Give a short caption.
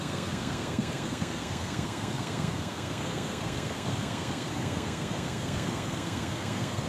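Cold lahar (volcanic mudflow) flood rushing down the riverbed: a steady, loud, unbroken rush of churning muddy water and debris.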